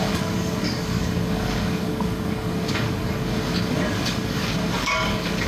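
Sleep-study sensor leads and connectors being handled on a metal stand: a few light clicks over a steady hum of room noise, then one sharp clink that rings briefly about five seconds in.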